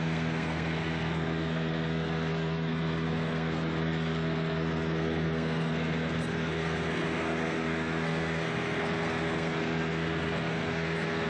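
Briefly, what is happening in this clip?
Piper PA-28-180 Archer's four-cylinder Lycoming engine and propeller droning steadily in cruise, heard from inside the cabin.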